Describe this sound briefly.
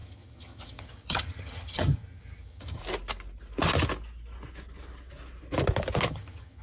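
Plastic food tub and small metal scoop bowl being handled: a run of sharp knocks and clatters.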